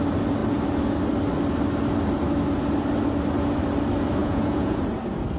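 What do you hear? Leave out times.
2016 International semi-truck's diesel engine running.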